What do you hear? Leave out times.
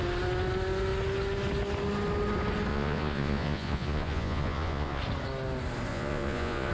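Rotax 125cc two-stroke kart engine heard from on board at racing speed.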